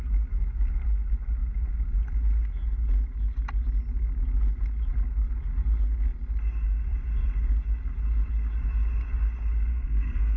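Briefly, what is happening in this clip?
Wind buffeting the microphone in a loud, steady low rumble, over the crunch of mountain bike tyres rolling on a gravel track, with a few sharp knocks from the bike going over bumps.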